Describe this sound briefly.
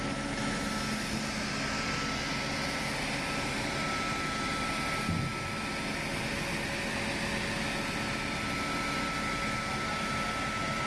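Arterki MJ-250-1300 automatic reciprocating single-side sawing machine running.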